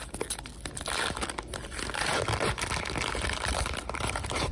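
Foil wrapper of a Donruss basketball card pack crinkling loudly and irregularly as it is handled and ripped open.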